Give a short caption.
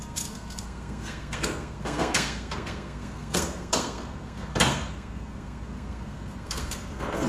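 Irregular knocks and clanks of faucet parts and hand tools being handled at a commercial kitchen sink during a faucet replacement, over a steady low hum.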